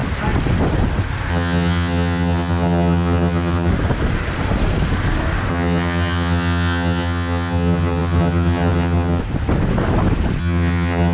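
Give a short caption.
Wind rushing over the microphone and road noise from a moving motorcycle, with the engine running low underneath.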